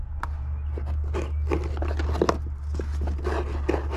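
Rustling, crinkling and scraping of a cardboard box and its packing as hands reach in and handle the contents, in irregular short bursts over a steady low hum.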